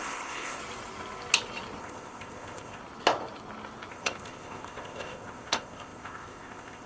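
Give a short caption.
Braising liquid simmering and bubbling in a cast iron Dutch oven.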